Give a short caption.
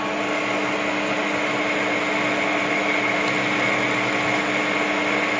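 Centre lathe running with a boring bar cutting inside the bore of the spinning workpiece, opening it out to the thread's minor diameter.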